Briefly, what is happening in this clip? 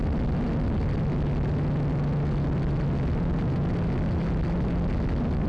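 Quadcopter drone's electric motors and propellers running, heard up close from the drone's onboard camera: a loud steady buzz over a rushing hiss, its pitch shifting slightly up and down as the drone manoeuvres.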